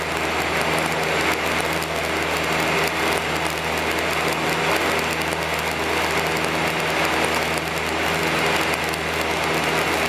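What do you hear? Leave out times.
Cabin noise of a twin-engine Piper PA-23 Geronimo in flight: the steady drone of its two piston engines and propellers, heard from inside the cabin.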